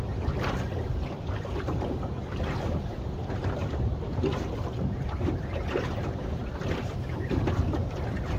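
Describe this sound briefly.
Wind buffeting the microphone over water slapping and splashing against a small boat's hull in a light swell.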